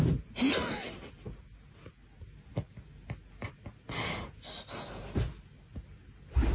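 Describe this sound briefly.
Cat jumping and scrambling on a bed: thuds and duvet rustling.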